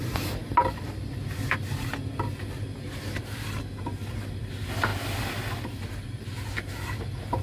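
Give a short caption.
Hand-making flatbread with a long thin wooden rolling pin: the pin rolls and rubs over the dough and board.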